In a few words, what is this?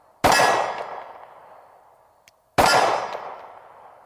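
pistol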